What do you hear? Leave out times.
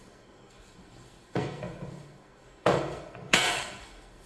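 About five sharp knocks on a wooden tabletop.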